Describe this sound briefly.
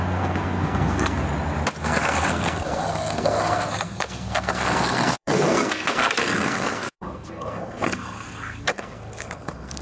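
Skateboard wheels rolling on concrete, with the board's pops and landings from flip tricks, in a string of short clips that cut off abruptly several times.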